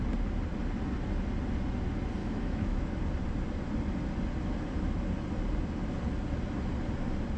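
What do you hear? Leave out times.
Steady engine and tyre noise of a Chevrolet Silverado pickup driving slowly along a dirt road, heard from inside the cab.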